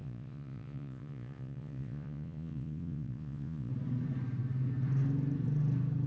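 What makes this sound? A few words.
engine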